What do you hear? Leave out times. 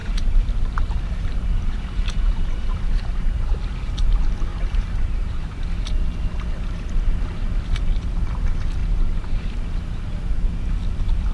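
Kayak being paddled on calm water: a steady low rumble.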